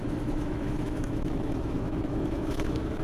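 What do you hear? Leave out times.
Mercedes-Benz Citaro city bus's rear-mounted diesel engine idling steadily at a stop, with a few light clicks over the steady hum.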